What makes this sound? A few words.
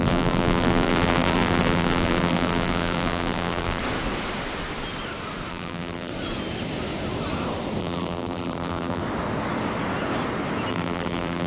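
ocean waves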